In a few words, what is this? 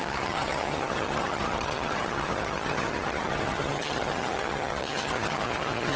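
bus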